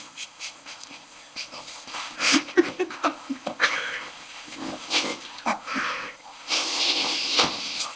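A man's wordless breathy noises while he eats poutine: short grunts and snuffles, a few low moans about two and a half seconds in, and a longer breathy rush near the end.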